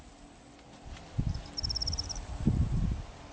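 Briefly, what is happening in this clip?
Water splashing and trickling in short bursts as a freshly caught fish is handled over a bucket of water.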